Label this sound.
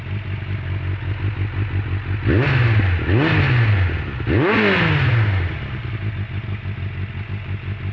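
motorcycle exhaust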